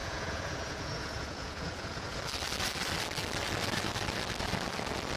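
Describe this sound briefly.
TE-10 diesel locomotive's 10-cylinder diesel engine running rough just after start-up, its exhaust crackling.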